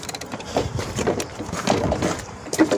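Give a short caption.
Footsteps on a gravel lot, with irregular clicks and knocks of carried parts being handled.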